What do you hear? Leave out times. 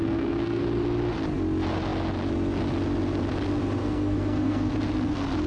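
Yamaha XT500 single-cylinder four-stroke engine under way.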